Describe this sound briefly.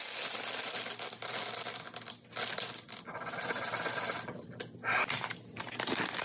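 Plastic candy bags crinkling as they are torn and pulled open, and small hard candies pouring and rattling into glass jars, in a run of separate bursts.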